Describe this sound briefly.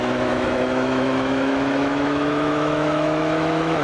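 Honda CBR sport bike engine running at speed with wind rushing past.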